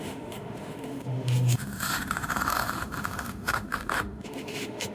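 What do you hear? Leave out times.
Masking tape being peeled off the edges of a small stretched canvas: an uneven run of sticky ripping and crackling, with a few sharp snaps as the tape lifts.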